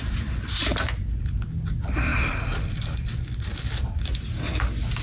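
Craft knife blade scoring and cutting through paper in a series of short scratchy strokes. The blade is dull, so it drags and tears the paper rather than slicing cleanly.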